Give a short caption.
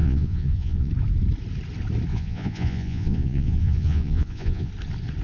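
Wind buffeting the microphone over a choppy sea, with waves washing and slapping against the fiberglass outrigger boat's hull and bamboo outriggers.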